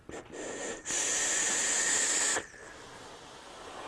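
A long draw on a brass tube-style e-cigarette: a steady airy hiss of air pulled through the atomizer, with a faint thin whistle in it. It lasts about a second and a half, then stops abruptly as he holds the vapour.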